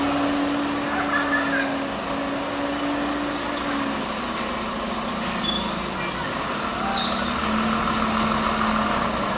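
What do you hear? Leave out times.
A double-decker bus's diesel engine running as the bus turns and pulls away, its hum shifting in pitch.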